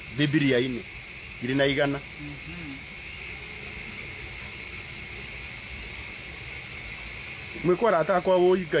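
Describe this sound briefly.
Crickets chirring steadily in the background as two unbroken high-pitched bands.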